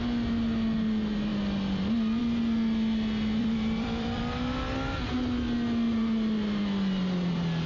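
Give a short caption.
2002 Suzuki GSX-R1000 K2's inline-four engine, heard from the rider's seat while riding, its revs falling and rising smoothly several times with the throttle through the bends. An even rush of wind and road noise runs underneath.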